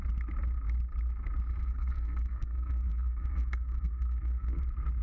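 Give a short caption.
Mountain bike riding a dirt forest trail, heard through a bike- or helmet-mounted camera: a steady heavy low rumble of wind and tyre noise, with scattered clicks and rattles as the bike runs over bumps, and a steady thin whine underneath.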